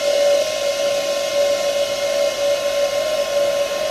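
Cocoon Create Model Maker 3D printer running: a steady pitched hum with a hiss above it.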